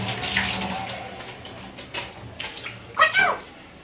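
Alexandrine parakeet giving one short call that rises and falls in pitch, about three seconds in, over a steady hiss like a running tap that fades after the first second.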